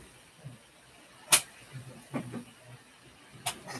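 Two short, sharp clicks about two seconds apart, the first louder, with a few faint low knocks between them, over quiet room tone.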